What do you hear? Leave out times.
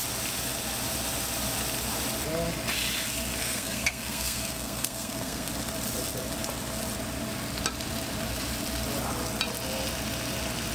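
Food sizzling on a hot flat-top griddle, with an egg frying in a ring mould.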